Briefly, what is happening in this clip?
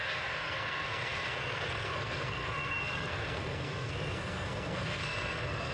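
Airbus A320's twin jet engines spooling up to takeoff thrust.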